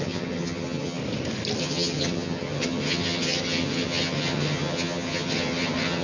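Small waves lapping and splashing against the bank in irregular little slaps and drips, over a low steady hum.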